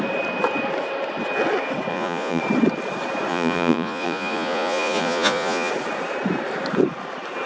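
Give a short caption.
Heavy construction machinery at a concrete pour running steadily: engine drone with a held high whine that drifts slightly in pitch.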